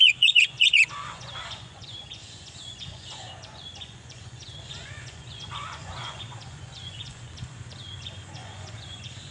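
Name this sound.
thrush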